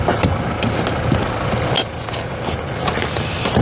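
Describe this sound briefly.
Seat mechanisms being worked in an SUV's cargo area.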